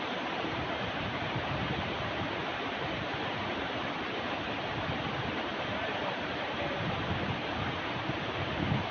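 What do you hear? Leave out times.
Waterfall pouring over rock ledges into a pool: a steady, dense rush of falling water.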